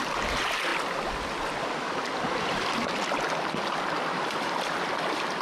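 Small high-mountain stream running steadily. There is a brief louder burst of noise under a second in, and scattered small clicks throughout.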